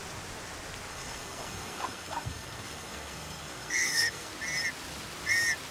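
Steady splashing of a water fountain's jets. From about four seconds in, a bright chime-like tone sounds three times.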